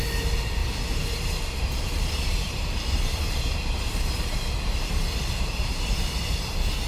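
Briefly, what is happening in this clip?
Container freight train wagons rolling past at speed, a steady loud low rolling noise from wheels on rail.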